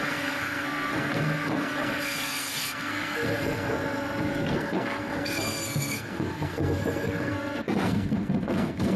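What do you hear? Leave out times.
Firewood processor at work, cutting and handling logs. A few knocks.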